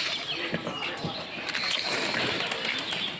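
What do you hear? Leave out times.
A few sharp clicks and snaps.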